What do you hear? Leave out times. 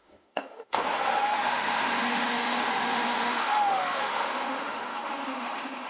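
Indian mixer grinder (mixie) grinding dry-roasted whole spices coarsely in a small steel jar. It gives a short blip.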